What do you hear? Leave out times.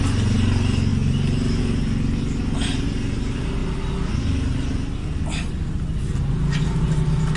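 A steady low engine rumble from a running vehicle, with a few light clicks from parts being handled.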